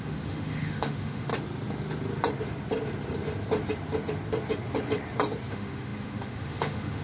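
High-pressure gas wok burner running with a steady low rumble while a metal ladle clanks and scrapes irregularly against the wok as noodles are stir-fried.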